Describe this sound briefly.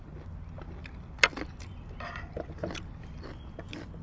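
Close-up eating sounds: chewing and mouth smacks with frequent sharp clicks of spoons and dishes.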